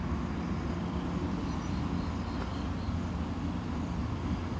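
Steady low rumble with faint, short high chirps above it.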